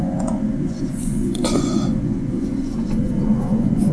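A few faint clicks of a computer mouse and keyboard, with one louder click about one and a half seconds in, over a steady low room hum.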